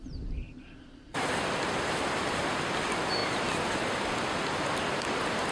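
A faint low rumble, then about a second and a half in a steady, even outdoor hiss starts abruptly and holds level, with a few faint ticks.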